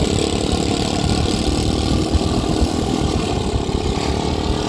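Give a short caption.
Vitacci T-Rex 125 cc buggy engine running as the buggy drives around, its pitch rising and falling with the throttle.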